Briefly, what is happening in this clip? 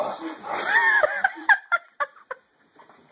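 A startled boy's breathy, gasping cries.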